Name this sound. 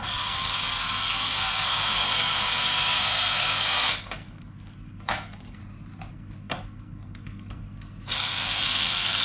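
electric screwdriver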